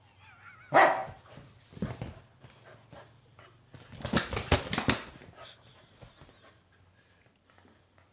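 Kelpie dog giving a loud bark about half a second in, then a flurry of scuffling and thrashing around the middle as she shakes and tears at a stuffed toy.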